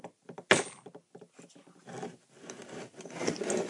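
Hammer striking a crystal-bearing rock: one sharp crack right at the start and another about a second in. Then comes a couple of seconds of scraping and rubbing noise.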